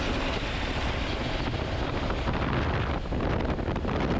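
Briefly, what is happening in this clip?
BMW G 310 GS motorcycle under way, its single-cylinder engine running steadily beneath heavy wind noise on the microphone.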